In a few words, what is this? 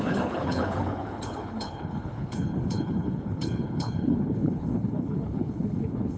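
level crossing bell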